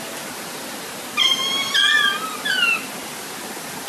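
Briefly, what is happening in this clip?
Kitten meows, high-pitched.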